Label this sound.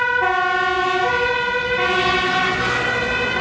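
siren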